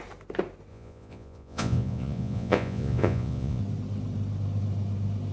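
Dishwasher starting up: a few clicks, then about one and a half seconds in another click and its motor begins a steady low hum that keeps running, with two more clicks over it.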